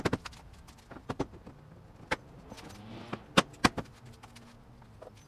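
Sharp clicks and clacks from hands working plastic trim, clips and wiring at the front of a car's engine bay: a quick cluster at the start, then a few single knocks, with a brief rustle about two and a half seconds in.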